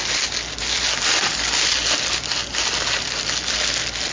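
Plastic wrapping crinkling as it is handled and pulled off a sword's hilt, with a sharp crackle about one and a half seconds in.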